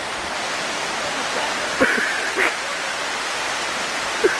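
Steady rushing hiss of running water, as from a small cascade or fountain, with a couple of brief distant shouts about two seconds in.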